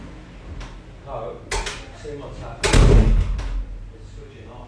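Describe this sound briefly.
A door banging and several lighter knocks and bumps.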